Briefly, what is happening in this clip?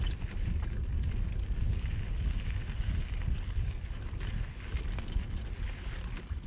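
Wind buffeting the camera's microphone over the rattle and crunch of a mountain bike's tyres and frame running down a dry dirt singletrack.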